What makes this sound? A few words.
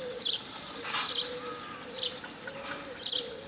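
songbird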